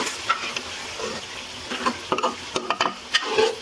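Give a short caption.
Metal spatula stirring pieces of taro root and eggplant in an aluminium pot, scraping and clinking against the pot in irregular strokes over a steady sizzle of frying masala.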